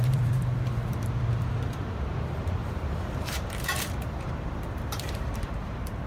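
Light metal clinks and taps as greenhouse-kit frame tubes are handled and pushed into their connectors, the sharpest clink about three and a half seconds in. A low steady hum underneath fades out about one and a half seconds in.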